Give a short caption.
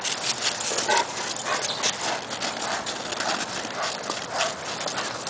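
Dogs' paws crunching on snow and dry leaves as they scamper about playing, a quick run of short crisp steps, with a dog giving a few short yips.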